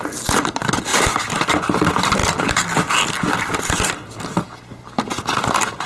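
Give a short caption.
Phone-case retail packaging being opened by hand: the cardboard box and clear plastic tray rustle, with irregular sharp clicks and snaps.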